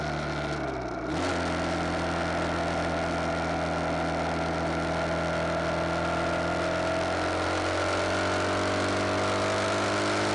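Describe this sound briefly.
RPS Hawk 250's single-cylinder four-stroke engine running at cruising speed through a de-catted CRF230 exhaust, heard from a handlebar-mounted camera.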